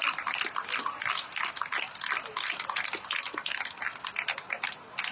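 Hands clapping: a crowd applauding, with many sharp, overlapping claps that thin out and stop near the end.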